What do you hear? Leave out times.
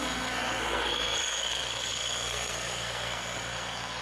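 Radio-controlled model helicopter in flight: a steady high whine of its motor and rotors.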